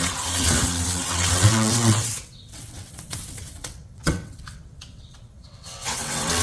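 DeWalt oscillating multi-tool running as its blade cuts into pink foam board, a loud buzz for about two seconds. It then stops, leaving a quieter stretch of faint clicks with one sharp click in the middle. The tool starts up again near the end.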